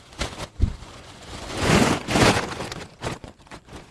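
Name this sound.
plastic bag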